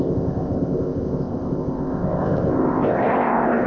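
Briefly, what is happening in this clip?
Mitsubishi F-2 fighter's single F110 turbofan engine during a display flight.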